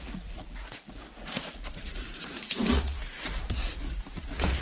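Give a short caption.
Cardboard shipping box being opened and handled: irregular thumps, scrapes and knocks, with rustling of crumpled paper packing.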